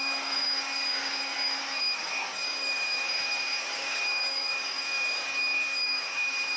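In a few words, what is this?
air blower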